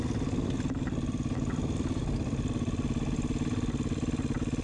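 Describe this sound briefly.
Beta 500 RR dirt bike's single-cylinder four-stroke engine running at a steady, unchanging speed.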